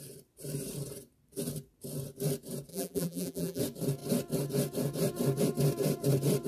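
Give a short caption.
Silky Gomtaro folding pull saw with a 270 mm blade and coarse teeth cutting through a fallen pine log.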